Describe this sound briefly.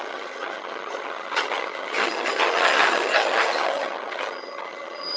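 Freight train of cement tank wagons rolling slowly over a rail bridge.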